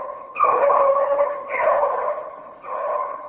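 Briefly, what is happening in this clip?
A beagle baying on a rabbit's trail.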